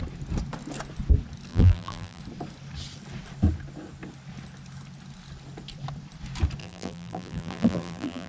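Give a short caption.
Irregular knocks, thumps and clatter on a boat's deck as anglers move about and handle rods and gear.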